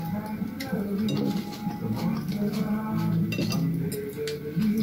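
A metal fork clinking lightly against ceramic plates a few times, the clearest clinks about a second in and again past the middle, over a faint steady background tone.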